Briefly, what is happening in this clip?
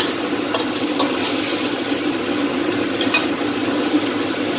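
Long beans stir-frying in a steel wok: steady sizzling.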